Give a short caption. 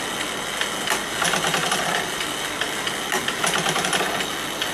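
Empire Napoleon hat mantel clock movement ticking steadily.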